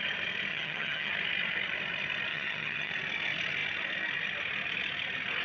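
Passenger ferry's engine running steadily while its propellers churn the water, a loud, even rumble with a rushing hiss over it.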